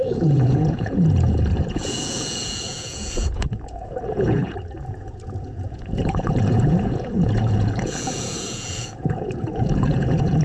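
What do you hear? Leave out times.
Scuba diver breathing through a regulator underwater.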